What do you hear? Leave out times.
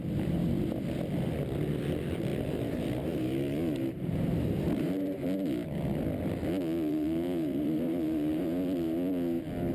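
A motocross bike's engine, close up from the bike itself, revving hard under race load: its pitch climbs and drops again and again as the rider accelerates, shifts and backs off through the gears.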